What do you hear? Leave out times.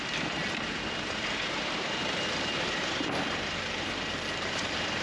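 City street traffic: a vehicle passing close by.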